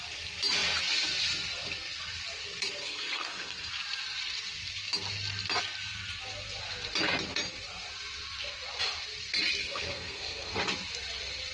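Potato, cauliflower and pea curry sizzling and simmering in its spiced gravy just after water has been added, while a metal spatula stirs it and clicks against the pan now and then. The sizzling grows louder in the last second.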